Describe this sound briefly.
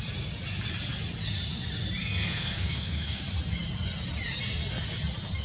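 A steady, high-pitched insect chorus drones without a break over a low rumble.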